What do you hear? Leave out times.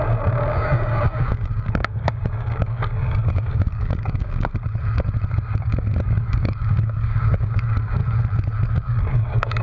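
Steady wind rumble and rolling noise on a cyclocross bike's handlebar-mounted camera at race speed, with a constant low drone and many small knocks and rattles as the bike bumps over rough ground.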